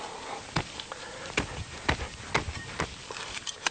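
Steel blade of a Cold Steel Special Forces shovel chopping into soil and roots: about half a dozen sharp strikes, roughly two a second, stopping about three seconds in.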